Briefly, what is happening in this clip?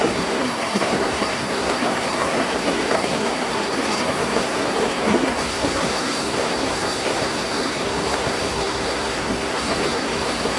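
Steady rushing of a forest stream: an even, constant wash of flowing water.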